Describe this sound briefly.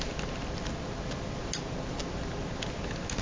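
Scattered faint plastic clicks and ticks from a K'nex rifle being handled.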